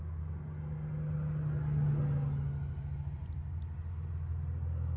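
Low, steady rumble of a motor vehicle, swelling about two seconds in and then easing off.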